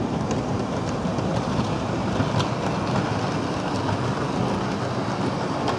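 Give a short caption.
HO scale model freight train hauled by a Union Pacific SD7 model locomotive running past on the track: a steady rolling rattle of small metal wheels on rails with scattered light clicks over rail joints.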